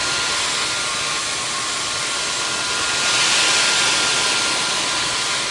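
Electric heat gun running, a steady blowing hiss with a faint steady whine, swelling about three seconds in as the nozzle is swept back and forth close to the hull. It is heating the rotomolded polyethylene kayak hull to soften it so the dent can spring back.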